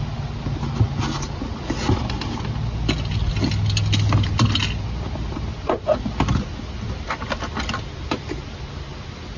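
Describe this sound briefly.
Scattered small metallic clicks and clinks of a screwdriver and wire terminals as wires are unscrewed from a battery-monitor shunt.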